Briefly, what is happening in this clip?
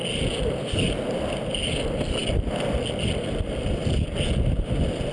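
Longboard wheels rolling over an asphalt path: a steady low rumble.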